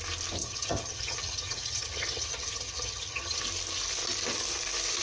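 Sliced green capsicum and onions sizzling in hot oil in a pressure cooker, a steady crackling hiss. In the second half a spoon stirs the vegetables, adding scraping clicks against the pan, and the sizzle gets louder near the end.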